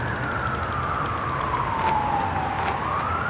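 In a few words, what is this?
siren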